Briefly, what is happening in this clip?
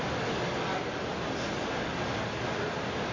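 Audience applauding: a loud, steady clatter of many hands clapping.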